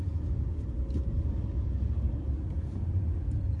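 Steady low rumble of a moving car, heard from inside its cabin.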